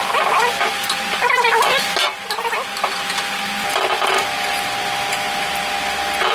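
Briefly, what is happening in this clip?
Steel parts of a cast-steel Rockinger hitch jaw clinking, knocking and scraping as they are handled and fitted together on a steel workbench, in several short clusters of sharp metallic clinks.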